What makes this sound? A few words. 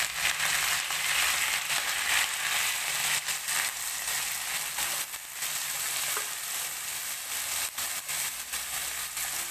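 frying onions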